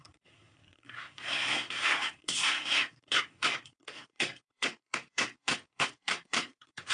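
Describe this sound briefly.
Metal tongs scraping against a metal pan as they stir a wet, chopped mixture, in quick repeated strokes.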